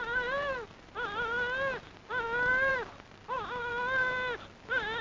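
Newborn baby crying in a run of about five short wails, each under a second long, with short gaps between them.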